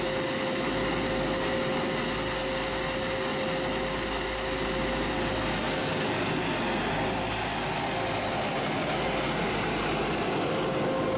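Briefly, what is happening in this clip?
Large electric-motor centrifugal blower fan running steadily on a 2.8 kW gasoline generator's power: rushing air with a steady whine.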